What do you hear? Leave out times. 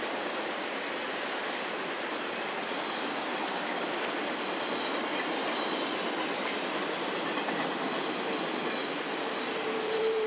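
Piggyback freight train of highway trailers on flatcars rolling past, a steady rumble and rattle of wheels on rail.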